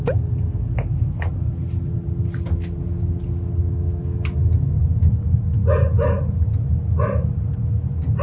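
A dog barking a few short times, in a quick pair about six seconds in and then singly, over a steady low hum.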